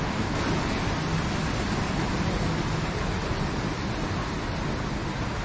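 Steady rushing of water churned by the side paddle wheels of the paddle steamer Blüemlisalp as it pulls away, easing slightly near the end.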